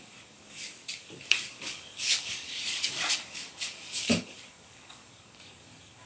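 Kitchen handling sounds while a pastry brush dabs egg wash onto dough rolls in a baking tray: scattered light taps and scrapes, with one sharper knock about four seconds in.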